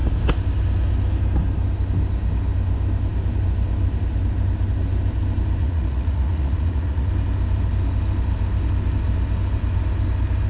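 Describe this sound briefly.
Sailboat's inboard diesel engine running steadily under way, a deep continuous drone.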